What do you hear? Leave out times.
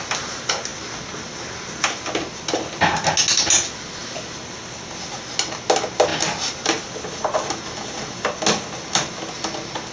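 A screwdriver working at the screws in the plastic back cover of a Dell Inspiron 2320 all-in-one computer: irregular light clicks and taps of metal on screws and plastic.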